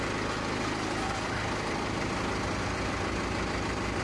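Boat lift's engine idling steadily with a low rumble.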